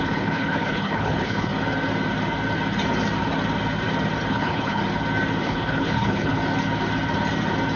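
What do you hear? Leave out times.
A John Deere 5055D diesel tractor runs steadily, driving a John Deere 348 square baler. Its engine note is mixed with a steady high whine from the machinery, and a few sharp knocks stand out.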